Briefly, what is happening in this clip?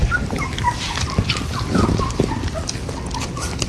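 Australian Shepherd puppies eating mash from a plate: wet lapping and smacking clicks.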